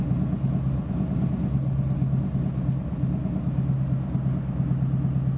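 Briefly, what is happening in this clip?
2011 Harley-Davidson Road King's V-twin engine idling steadily with the booster tuning unit fitted. Its exhaust thump is clearly heard.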